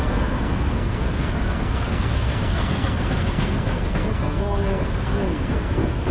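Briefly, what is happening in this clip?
Freight train cars (tank cars, covered hoppers and boxcars) rolling past close by. Steel wheels on the rails make a loud, steady rumble.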